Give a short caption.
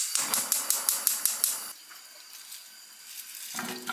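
Kitchen cooking sounds at a gas stove: a string of clatters, pours and rustles as broth and ground dried shrimp go into a pot.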